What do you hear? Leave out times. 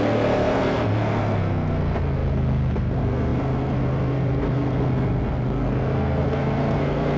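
Dodge Hemi Challenger race car's V8 engine at full racing load, heard from inside the car.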